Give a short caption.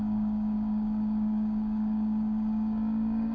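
Sport motorcycle engine pulling away through the gears.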